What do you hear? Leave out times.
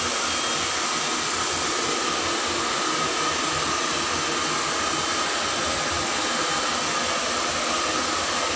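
Handheld hair dryer blowing steadily, a continuous rush of air with a faint steady whine in it.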